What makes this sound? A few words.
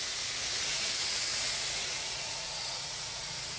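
toy quadcopter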